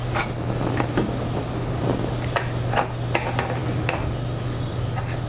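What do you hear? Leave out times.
Irregular clicks, knocks and clatter of hard plastic and metal parts being handled and fitted on a DIY direct-to-garment printer, over a steady low hum.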